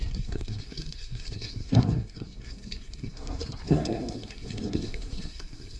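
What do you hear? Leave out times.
Water sloshing and gurgling around a diver swimming, in irregular splashes and bubbling bursts.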